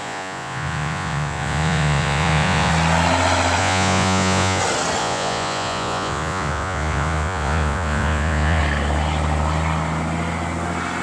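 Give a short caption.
A motor vehicle's engine running and passing by, its tone shifting in pitch.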